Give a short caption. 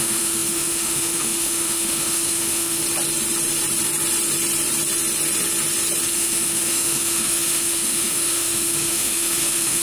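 Marinated chicken wings sizzling steadily as they fry in oil in a pan.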